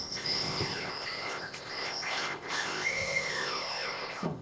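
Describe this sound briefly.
Cordless electric drill driving a fastener through a wooden rubbing strake into a boat hull.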